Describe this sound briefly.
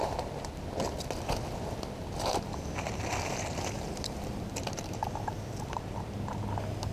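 Footsteps crunching through dry fallen leaves and twigs close by, with scattered sharp clicks and scrapes.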